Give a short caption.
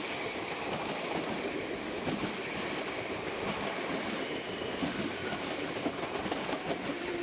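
Irish Rail 8100 class DART electric multiple unit passing over a level crossing, its wheels clattering over the rail joints.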